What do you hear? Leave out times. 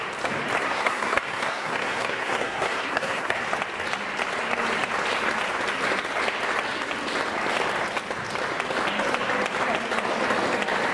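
Audience applauding: many hands clapping in a dense, steady patter that holds at one level throughout.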